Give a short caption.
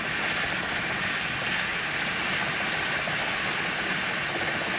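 Steady hiss of the steel ploughing cable running around the pulley under a steam ploughing engine, even and unbroken.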